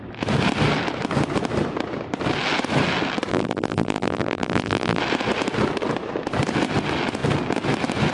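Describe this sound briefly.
Aerial fireworks display: many shells bursting and crackling at once in a dense barrage.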